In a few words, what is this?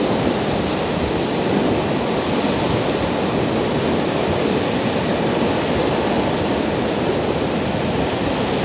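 sea waves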